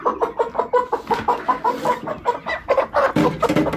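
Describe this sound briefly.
A flock of Sasso chickens clucking.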